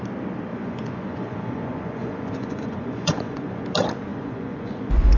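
Computer mouse clicks over faint room hiss, with two sharper clicks about three and four seconds in. A low hum comes in near the end.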